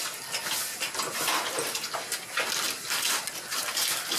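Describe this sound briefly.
A sow and her piglets chewing and tearing fresh banana leaves: irregular crisp crunching and leaf rustling, with one louder crunch late on.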